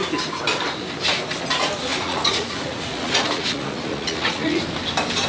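Busy restaurant din: irregular clatter and clinks of dishes and utensils with indistinct voices and movement in the background.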